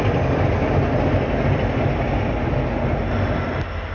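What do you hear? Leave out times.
Passenger coach of a diesel-hauled express rolling along the rails with a steady low rumble.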